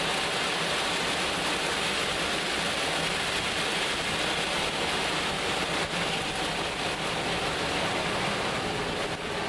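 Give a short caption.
Lexus IS300 race car's 2JZ-GE inline-six running hard and steady, heard from inside the cabin under heavy wind and road rush.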